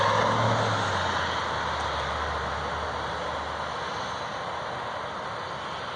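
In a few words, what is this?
turkey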